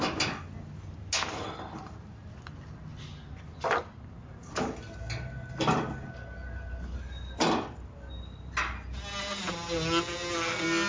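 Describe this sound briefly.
Irregular knocks and clunks of hand work on a wooden camper roof repair.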